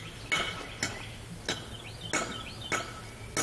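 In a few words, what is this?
cinder block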